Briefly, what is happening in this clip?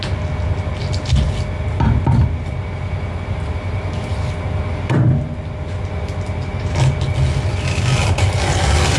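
Knife blade working a conger eel on a wooden cutting board.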